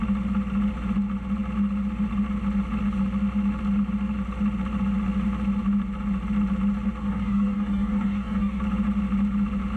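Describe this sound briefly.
Motorcycle engine idling steadily at a constant pitch.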